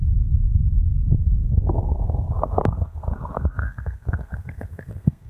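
Breath blown onto a binaural microphone's silicone ears, heard as a loud low wind rumble that fades away over the last few seconds. From about one and a half seconds in come crackly clicks from the hands on the mic's ears and a faint rising hollow tone.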